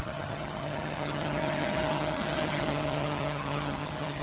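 School bus driving past on a road, its engine running under tyre and traffic noise; the sound swells gradually to a peak around halfway through and then eases off.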